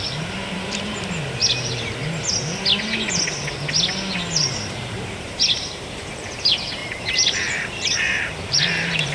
Chemin des Ronferons, Merville-Franceville-Plage, France - Birds and a pony
Birds and a pony during the Covid-19 pandemic, Zoom H3VR, Binaural
Normandie, France métropolitaine, France